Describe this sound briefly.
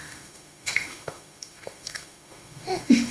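A baby mouthing food off a spoon: a string of sharp, wet lip smacks and mouth clicks at irregular intervals.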